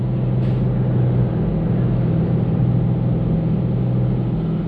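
Steady low mechanical drone with an even hum, with one faint click about half a second in.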